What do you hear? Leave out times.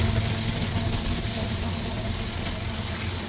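Diesel engines of Union Pacific freight locomotives running as the units pass one after another, a deep steady drone that swells and eases as each locomotive goes by, over the noise of the train rolling on the rails.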